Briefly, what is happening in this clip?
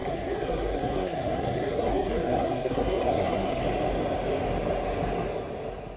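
Passenger train passing, heard through an open window.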